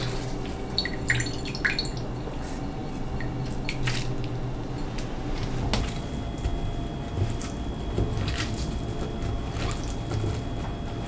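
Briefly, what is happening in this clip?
Hands squeezing water out of steamed cabbage: wet squishing, with water dripping and trickling into a bowl.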